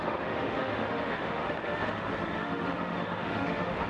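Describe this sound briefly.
Yellow firefighting helicopter flying low with a water bucket slung beneath it: loud, steady rotor and engine noise.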